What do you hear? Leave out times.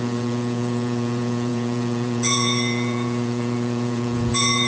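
Steady electrical mains hum.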